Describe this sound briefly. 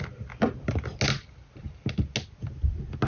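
Irregular light taps and clicks from fingers on a tablet and its rubbery protective case, about a dozen short knocks spread unevenly.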